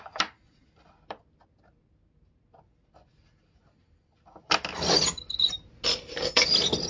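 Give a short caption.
Small wooden cut-out pieces being handled on a table.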